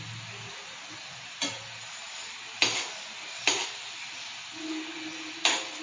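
Sugar syrup boiling hard in a metal pan, a steady bubbling hiss, as a metal ladle stirs the rasgullas round and knocks against the pan four times.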